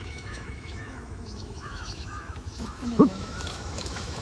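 Birds calling over low background noise: a quick run of repeated calls, a few each second, that dies away about halfway through. Then comes one brief louder call, and a couple of short whistled notes near the end.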